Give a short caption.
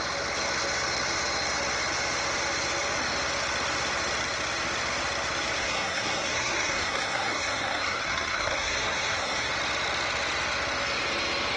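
Speeco 212cc single-cylinder four-stroke engine on a go-kart, running steadily and close up, with no revving.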